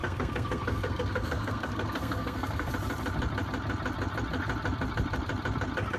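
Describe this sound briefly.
Single-cylinder diesel engine of a Kubota two-wheel walking tractor idling with a fast, even chugging.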